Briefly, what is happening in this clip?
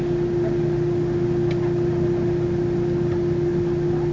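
Steady hum with one held tone over faint hiss, unchanging throughout.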